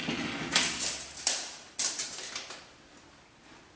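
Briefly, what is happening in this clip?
Handling noise from a large MDF panel being moved against a wall and onto a tile floor.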